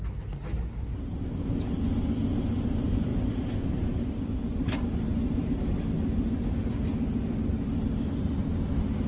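Road noise inside a moving car: a steady low rumble of tyres and engine, growing a little louder about a second in. A single sharp click about halfway through.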